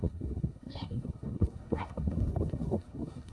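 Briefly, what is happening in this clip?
Ponies walking, hooves clip-clopping unevenly.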